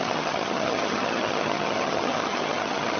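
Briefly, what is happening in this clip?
Steady, even rush of water streaming along the hull of a ship under way.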